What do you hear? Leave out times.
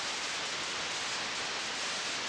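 Steady, even hiss of recording noise with nothing else on it, the sound of a blank stretch of old tape.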